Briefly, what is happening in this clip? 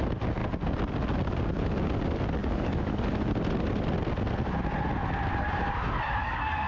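Onboard sound of a stock car racing.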